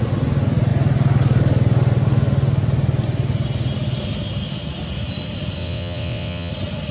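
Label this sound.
vehicle engine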